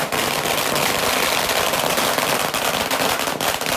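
A string of firecrackers bursting on the ground, the bangs following so fast they merge into one continuous crackling rattle, thinning to separate cracks near the end.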